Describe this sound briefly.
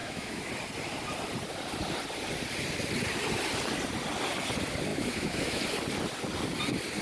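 Wind buffeting the microphone, a steady rushing noise.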